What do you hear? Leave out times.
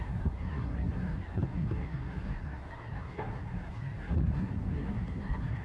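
A large flock of geese and ducks on the bay calling continuously, with many overlapping honks over a steady low rumble.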